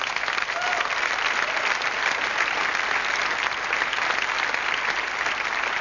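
Studio audience applauding: dense, steady clapping from a large crowd that breaks out at the start and holds level throughout.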